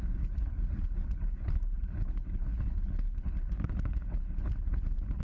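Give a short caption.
Polaris 900 side-by-side UTV driving a rough dirt trail: a steady low rumble of engine and tyres, with many small rattles and clicks from the bumpy ground.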